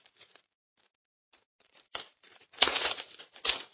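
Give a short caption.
Pokémon booster pack's foil wrapper being torn open and crinkled: about seven quiet, short rustling bursts.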